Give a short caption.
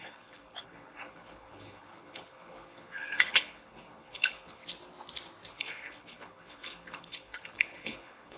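Close-miked chewing of marinated lamb, with soft wet mouth clicks and a few sharp clinks of a metal fork against the plate as meat is cut and picked up.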